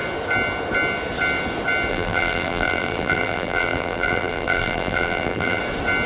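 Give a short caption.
An electric commuter train passes with a rushing rumble.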